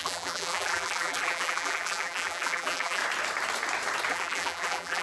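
A small group of people applauding, with many hands clapping at once. The clapping starts suddenly and runs on steadily.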